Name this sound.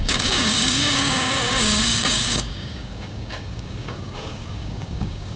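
welder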